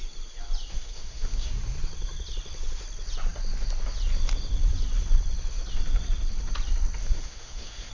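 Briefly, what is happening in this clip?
Wind rumbling on the microphone.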